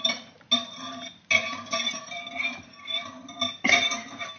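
Wire balloon whisk clinking and scraping against a white ceramic bowl as milk and egg are whisked. Four sharper knocks, about a second apart at first and the last near the end, each leave the bowl ringing.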